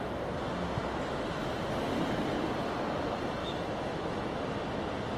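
Steady road and wind noise as a box truck drives past close by, with the fading rumble of a departing freight train under it. A short high squeal rises and holds for about a second near the end.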